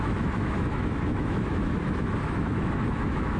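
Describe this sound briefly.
2001 C5 Corvette's 5.7-litre V8 through a Corsa exhaust with long-tube headers.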